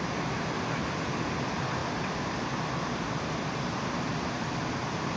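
Steady, even rushing noise inside the cabin of a Boeing 787 in flight, from the airflow and the engines.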